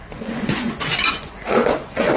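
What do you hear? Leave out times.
Metal cookware clattering: a metal lid set on a metal pot and knocked against it, with several short clinks in four bunches.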